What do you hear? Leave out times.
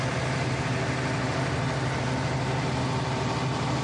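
Diesel generator engine running at a steady speed.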